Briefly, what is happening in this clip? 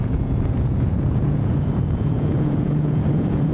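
A foam RC airplane's motor and spinning propeller running at speed, with wind rushing over the onboard camera.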